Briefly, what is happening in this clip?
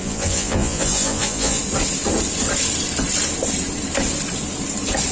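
Minced pork sizzling in oil in a nonstick pan, with a spatula stirring and breaking it up: a steady frying hiss under irregular scrapes and taps of the spatula on the pan.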